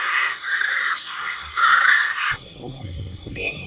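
Harsh, repeated bird calls, about four in a row, which stop suddenly about two and a half seconds in. A low rumble of outdoor noise follows.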